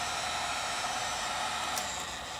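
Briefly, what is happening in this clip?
Wagner electric heat gun blowing steadily with a fan whine while it shrinks heat-shrink tubing over a soldered wire joint.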